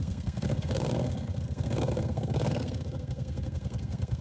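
ATV engine running and revving, with louder bursts of noise about a second in and again around two seconds in.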